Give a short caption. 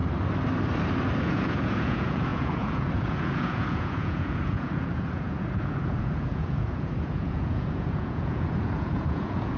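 Distant jet noise of an Airbus A320neo's CFM LEAP-1A turbofans passing overhead.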